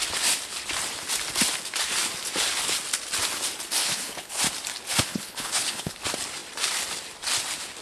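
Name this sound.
footsteps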